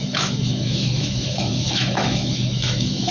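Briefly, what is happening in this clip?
Irregular sharp clicks and taps of young binturongs' claws on a tiled floor as they scramble about playing, over a steady low hum.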